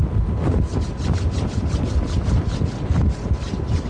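Lecture-room background noise in a pause between speech: a low, uneven rumble with scattered faint knocks and a thin steady tone in the recording.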